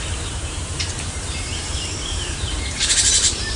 Lago di Martignano, Anguillara Sabazia RM, Italy - On a dusty road
Between Bracciano and Martignano lakes, in the old dried crater called "Stracciacappe".
Wind, distant planes and some occasional cyclist that passes on the track chatting. Lot of animals, mainly crows.
Using Clippy EM 272 into Tascam DR100 MKII hanged on tree branches (sort of AB stereo recording spaced approx. 1m)
No filter applied, just some begin/end trim
Lazio, Italia